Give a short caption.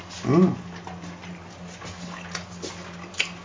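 Cutlery clinking against a plate.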